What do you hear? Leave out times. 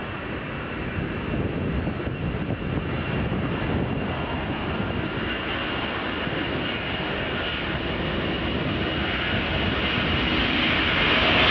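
Boeing C-17 Globemaster III's four Pratt & Whitney F117 turbofans at takeoff power through the takeoff roll and climb-out.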